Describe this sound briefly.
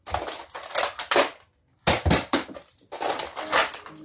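Two Nerf Elite Disruptor dart blasters being primed and fired over and over, giving sharp spring-plunger snaps and the clacks of the priming slides, in irregular clusters.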